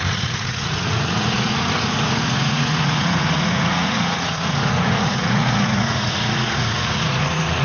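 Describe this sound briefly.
Demolition derby cars' engines running and revving hard, their pitch rising and falling again and again over a steady loud din of exhaust noise.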